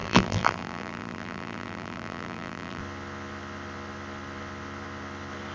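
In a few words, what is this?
mains hum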